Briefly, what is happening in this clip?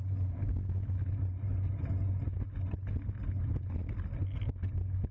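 Loud, steady low rumble of wind and road vibration picked up by a GoPro camera mounted on a moving bicycle's seat post.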